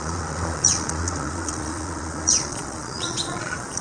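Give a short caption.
Small birds chirping: a string of short, high chirps at irregular intervals, several sliding down in pitch.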